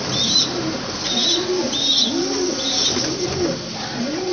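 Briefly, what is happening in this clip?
Domestic pigeons cooing in a loft.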